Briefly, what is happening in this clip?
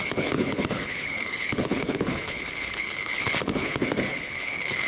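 Aerial fireworks display in full barrage.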